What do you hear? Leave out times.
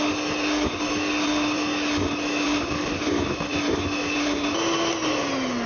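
Electric hand mixer switched on after a few clicks, its motor whining at a steady pitch as the beaters whip thick sponge-cake batter to blend in drops of yellow food colouring.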